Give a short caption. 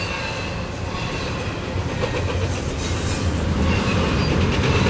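Freight train cars rolling by on jointed track: a steady low rumble of wheels on rail, with short high-pitched wheel squeals coming and going.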